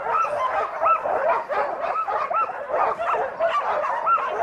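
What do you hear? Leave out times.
Many sled dogs barking and yelping at once: a dense, continuous chorus of short overlapping yips and howls.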